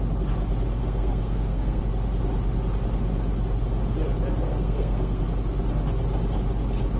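A steady low hum with faint, indistinct background sounds, on an old, low-quality field recording.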